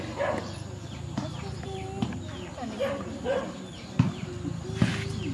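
Dogs whining and whimpering in short pitched glides as they beg for food held above them, with birds chirping repeatedly in the background and two sharp clicks about three and a half and four and a half seconds in.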